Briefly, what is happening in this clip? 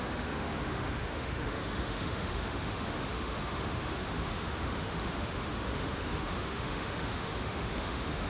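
A small river waterfall and rapids pouring over rock ledges: a loud, steady rush of white water.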